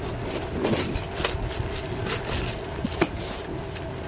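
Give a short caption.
Clear plastic bags crinkling and rustling as they are handled, with small clinks from the metal tools inside; faint, in scattered short crackles over a faint steady hum.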